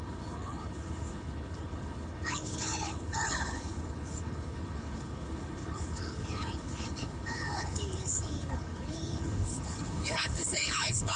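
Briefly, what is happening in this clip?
Steady low road and engine rumble inside a car cabin at highway speed.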